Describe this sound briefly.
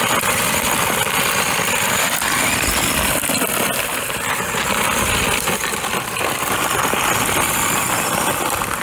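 Prototype RC car driving over gravel, its drive motor whining up and down with the throttle over a rattle and scatter of clicks from the loose stones under its tyres.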